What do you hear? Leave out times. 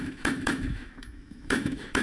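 Semi-automatic pistol fired dozens of times in quick pairs and strings through a practical-shooting stage, with low rumbling noise between the shots.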